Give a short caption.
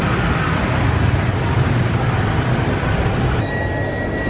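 Busy street traffic, with scooters and cars passing close by in a steady din of engines and tyres.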